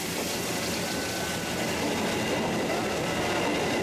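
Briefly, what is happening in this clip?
Diesel-hauled passenger train passing close by.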